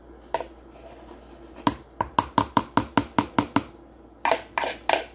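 Metal spoon tapping against a plastic bowl's rim to knock thick milkshake out into a cup: a quick run of about a dozen sharp taps, then a few more near the end.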